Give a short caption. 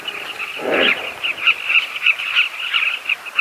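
A nesting colony of carmine bee-eaters calling without pause, many short calls overlapping into a steady chatter.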